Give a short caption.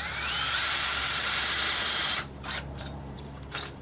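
Power drill boring two holes through PVC pipe: two runs.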